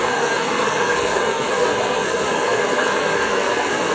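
Hair dryer running steadily, warming a thawed frozen rat so the snake takes it more readily.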